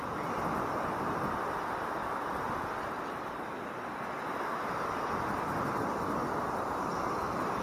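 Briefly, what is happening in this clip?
Surf breaking on a sandy beach: a steady rush of waves washing in.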